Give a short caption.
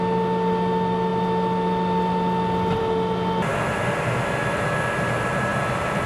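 Tank engine running steadily with a few held whining tones over a low rumble.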